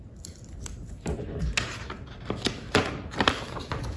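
Masking tape pulled off its roll and torn by hand: a series of short, irregular rips and crackles, with paper being handled.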